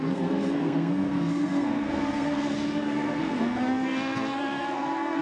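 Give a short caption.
Several autocross buggy engines racing on a dirt track, rising in pitch and dropping back with gear changes.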